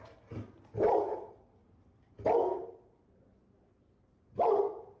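Pit bull-type dog barking, three single barks about a second and a half to two seconds apart.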